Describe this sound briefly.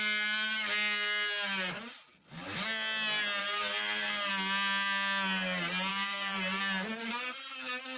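Cordless oscillating multi-tool buzzing steadily as its blade cuts into a wooden deck board, in four runs with short stops between; the pitch sags now and then as the blade bites. A sharp click comes just before the first run.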